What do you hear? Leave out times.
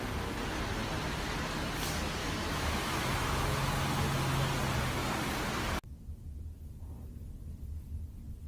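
Steady motor-vehicle noise with a low engine hum.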